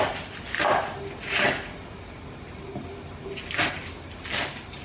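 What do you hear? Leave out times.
Chef's knife chopping spinach on a wooden cutting board.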